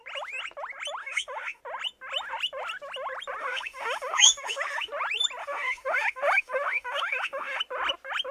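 An animal giving a rapid, unbroken series of short squeaky calls, about three to four a second, that cuts off abruptly near the end.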